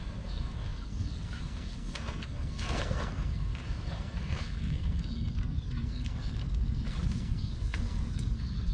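Shallow muddy water splashing and sloshing as hands and a woven bamboo basket are worked through it, with a larger splash about two and a half seconds in and smaller ones later. Wind buffets the microphone throughout as a steady low rumble.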